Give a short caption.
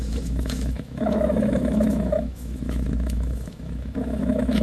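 British Shorthair mother cat purring while her newborn kittens nurse.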